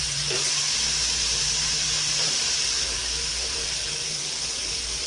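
Chicken pieces sizzling in a frying pan: a steady hiss of frying.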